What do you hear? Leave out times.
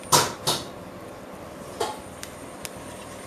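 Handling noise from working a coaxial cable end with hand tools on a wooden bench.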